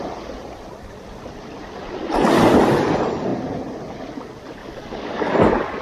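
Small sea waves washing and breaking over shoreline rocks, with one louder surge about two and a half seconds in and a shorter one near the end.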